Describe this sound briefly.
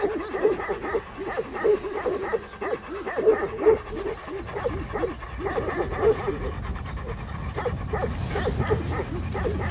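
Several Tibetan mastiffs barking and yelping over and over, many short calls overlapping.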